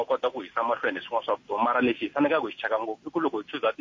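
Speech only: a caller talking over a telephone line, the voice thin and narrow-sounding.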